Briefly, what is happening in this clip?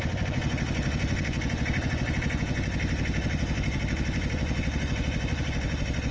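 Iseki TS1610 compact tractor's 16 hp diesel engine running steadily while its front loader lifts and carries a heavy concrete block.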